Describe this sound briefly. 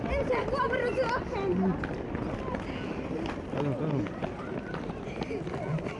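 A crowd of children shouting and calling out while running on a road, their many voices overlapping, with the patter of running footsteps.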